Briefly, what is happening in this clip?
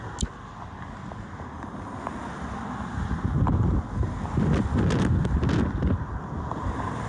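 Wind buffeting the microphone in irregular low gusts.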